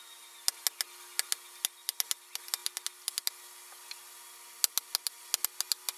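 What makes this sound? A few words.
mallet and chisel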